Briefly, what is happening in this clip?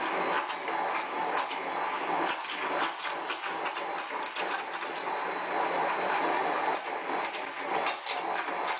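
Immersion blender running continuously in a glass measuring cup, emulsifying eggless soy-milk mayonnaise and blending in the last of the oil, with frequent sharp clicks over the steady motor.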